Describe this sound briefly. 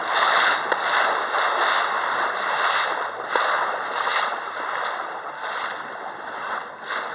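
Water rushing and splashing along the bow of a moving boat as it cuts through chop, with wind buffeting the microphone.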